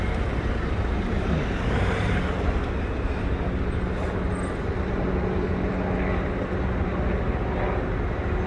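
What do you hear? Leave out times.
Steady city traffic rumble from passing vehicles.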